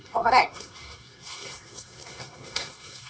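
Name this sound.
balloon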